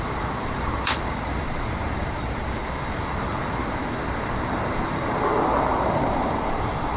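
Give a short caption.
Low, steady rumble of distant vehicles.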